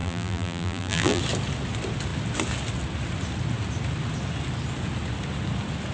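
Outdoor pond-bank ambience: a steady low rumble and a thin, steady high whine. Two brief handling noises come a little over a second in and again about two and a half seconds in, as the angler works a wire keep net at the water's edge.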